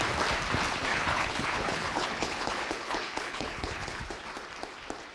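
Audience applauding in a room. The clapping fades gradually and thins to a few scattered claps near the end.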